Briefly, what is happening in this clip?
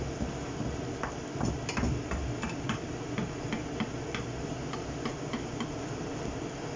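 Wooden spoon and wooden spatula stirring thick tomato sauce in a non-stick frying pan, knocking and scraping against the pan in irregular clicks over a steady hiss.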